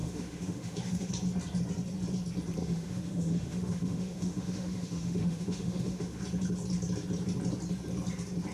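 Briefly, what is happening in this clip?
A steady low machine hum from a running motor, holding an even pitch throughout, with faint light ticks above it.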